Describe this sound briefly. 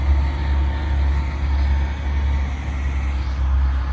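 A tractor engine running under load as it pulls a laser land leveller across a field, over a heavy steady low rumble.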